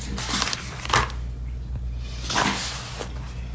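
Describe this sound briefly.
Objects being handled on a desk: short rustles and a few knocks and clicks.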